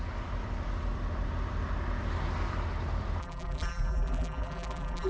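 Volvo semi-truck's diesel engine running at low speed, heard from the cab, with a short sharp air-brake hiss about four seconds in. A brief horn toot sounds near the end.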